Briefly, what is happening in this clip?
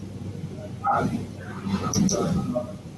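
Computer mouse clicking, a few sharp clicks in quick pairs.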